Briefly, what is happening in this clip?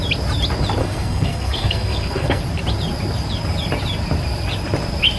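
Newborn chicken chicks and ducklings peeping.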